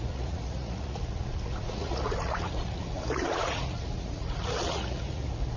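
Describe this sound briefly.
Small waves lapping quietly on a pebbly lake shore.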